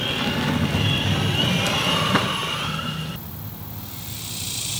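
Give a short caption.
A car driving.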